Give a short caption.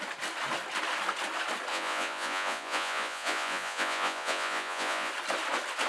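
Hanks of freshly dyed yarn being rinsed by hand in a metal basin of water to wash out excess dye and chemicals.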